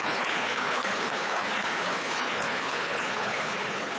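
Spectators applauding with many hands clapping, the applause slowly dying down.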